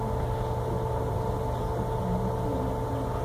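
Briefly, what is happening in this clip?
Steady mechanical hum with several constant tones, the background drone of a room with equipment running.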